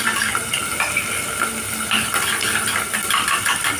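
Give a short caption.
Onions and capsicum frying in oil under a steel lid in a kadhai, a steady muffled sizzle.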